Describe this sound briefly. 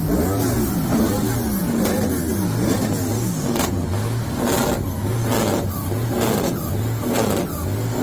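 Big diesel semi-truck engine revved again and again, its pitch rising and falling.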